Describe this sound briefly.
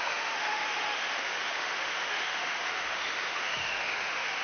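Audience applauding steadily.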